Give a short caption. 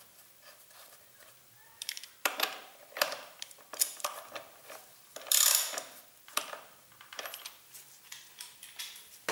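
Metal parts and tools clinking, scraping and rattling as the front axle and its bolt are fitted into a motorcycle's front fork.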